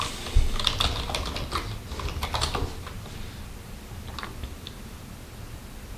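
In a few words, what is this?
keyboard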